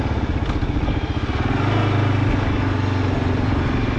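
Motorcycle engine running under way, heard from a camera mounted on the bike itself; the engine note swells briefly about two seconds in.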